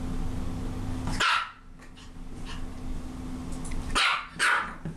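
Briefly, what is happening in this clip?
A Japanese Chin, a small toy dog, barking.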